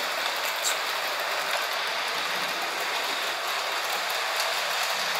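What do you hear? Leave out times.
Model railway train, a diesel locomotive hauling coaches, running on the layout track: a steady whirring rattle of the motor and wheels on the rails.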